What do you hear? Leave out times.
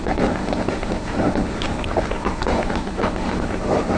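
A litter of young Weimaraner puppies suckling at their mother, a busy stream of small wet smacks and irregular clicks from many mouths at once.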